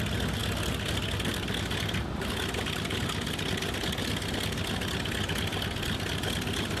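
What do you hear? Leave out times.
Vought F4U-5N Corsair's Pratt & Whitney R-2800 eighteen-cylinder radial engine idling steadily on the ground, propeller turning.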